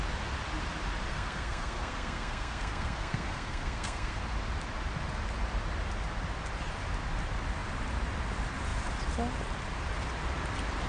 Quai du Commerce, France - Lyon Vaise Stade boucaud
Lyon Vaise, stade Boucaud, nuit tombée, rumeur de la ville et quelques footballeur - Zoom H6, micros internes.